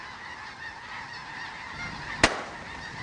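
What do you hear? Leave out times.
A large flock of geese honking overhead, a dense continuous clamour of many calls.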